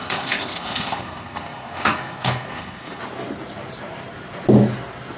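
Hands rummaging through craft supplies on a desk: scattered light clicks and taps of paper and small objects being handled. One louder knock comes near the end.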